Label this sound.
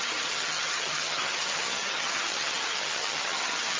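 excavator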